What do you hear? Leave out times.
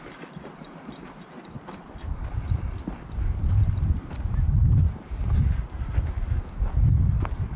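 Footsteps walking on a dirt forest trail, a steady patter of small crunches and clicks.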